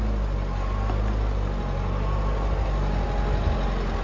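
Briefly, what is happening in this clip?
Mitsubishi Colt Diesel dump truck's diesel engine pulling up a steep gravel hill.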